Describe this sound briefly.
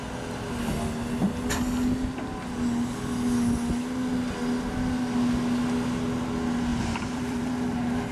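Volvo EC380E L crawler excavator's diesel engine and hydraulics running steadily under load with a constant droning tone while it digs and swings a bucket of sand.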